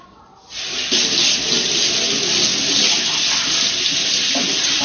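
Kitchen tap running water into the sink, starting about half a second in and shutting off near the end.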